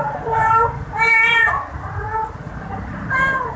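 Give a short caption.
A cat meowing.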